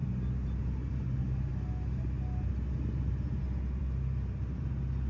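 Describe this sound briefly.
Small river passenger ferry's engine running steadily as the boat gets under way and crosses the water.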